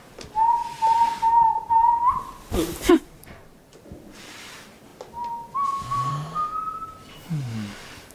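A person whistling: one long held note, then after a pause a short phrase of notes stepping upward. A brief loud sound with falling pitch comes about two and a half seconds in, between the two phrases.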